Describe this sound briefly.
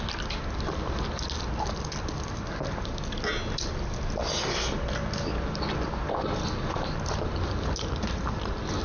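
Close-up chewing and mouth sounds of people eating rice and mashed vegetable bharta by hand, with many small wet clicks and smacks.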